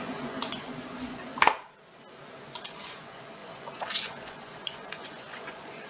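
Scattered clicks and handling noise over room noise, the loudest click about a second in. Near the end, a karaoke backing track starts with held chords.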